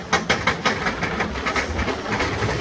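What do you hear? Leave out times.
Roller coaster car running along a steel track, its wheels rumbling and rattling with a rapid, continuous clatter.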